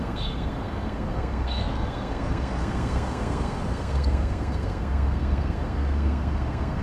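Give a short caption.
City traffic noise.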